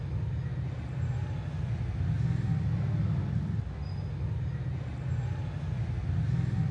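Steady low rumble of a road vehicle in motion, swelling a little about two seconds in and again near the end.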